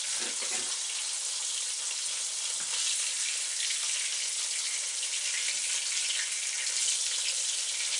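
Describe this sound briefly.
Thin cornstarch-coated chicken slices frying in hot oil in a wok.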